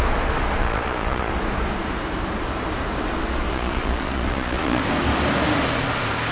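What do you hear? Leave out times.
Jet engines of a Boeing 777 freighter, two GE90 turbofans, running at taxi thrust: a steady rumble and hiss. It grows louder and brighter.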